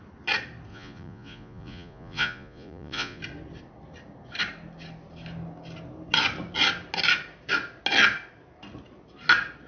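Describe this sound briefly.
Metal spoon scraping and rasping against the inside of a clay pot in many short, irregular strokes, as a spice paste is stirred into vinegar and salt water to dissolve it.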